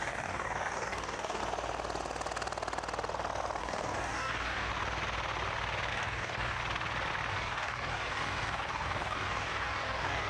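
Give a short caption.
Bell Boeing V-22 Osprey tilt-rotor in helicopter mode, its two big proprotors and turboshaft engines running with a loud steady roar and a low rotor beat.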